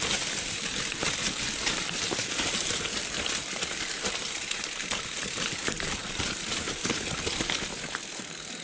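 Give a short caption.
Mountain bike descending a forest trail: a steady rush of tyre and riding noise over grass and leaf litter, with irregular knocks and rattles from the bike over bumps.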